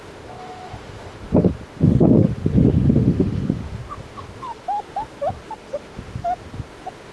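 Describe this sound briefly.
Border Collie puppies whimpering and squeaking in play.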